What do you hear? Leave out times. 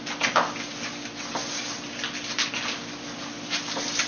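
Wide paint roller on an extension pole rolling wet polyurethane floor coating: a faint soft rolling, with a few light clicks and knocks from the roller frame and footsteps, over a steady low hum.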